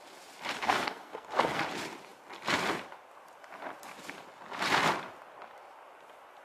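A tarp being shaken out and spread, its fabric flapping and rustling in a handful of sharp swishes, the loudest about four and a half seconds in.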